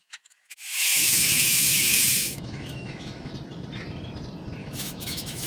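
A last hammer blow rings on the hot leaf-spring steel at the anvil. About a second later comes roughly a second and a half of loud steam hiss as the hot blade is quenched in water, and a quieter hiss with a low rumble carries on after it.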